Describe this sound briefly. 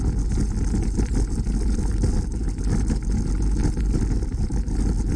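Steady low rumble of a bicycle riding along a packed gravel trail: wind buffeting the bike-mounted camera's microphone, mixed with tyre noise on the trail surface.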